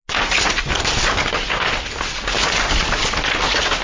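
Paper pages rustling and flipping as a book is opened, a dense crackly rustle full of small irregular snaps.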